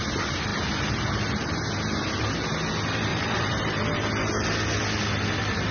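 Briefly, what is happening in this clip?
Steady hiss of rain on a wet street.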